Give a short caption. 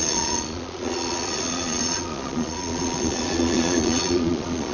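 Railcar wheels squealing against the rail in four high-pitched stretches, over the steady rumble of a loaded coal train's cars rolling past close by.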